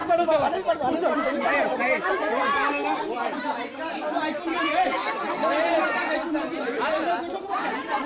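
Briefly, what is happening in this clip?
Several raised voices talking and shouting over one another without pause, a heated argument during a scuffle.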